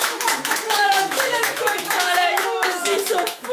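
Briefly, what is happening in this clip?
Hands clapping in a quick, continuous run of claps, with excited voices calling out over it.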